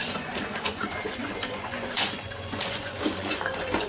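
A litter of Airedale terrier puppies crunching dry kibble: a scatter of small crunches and clicks, with one sharper click about two seconds in.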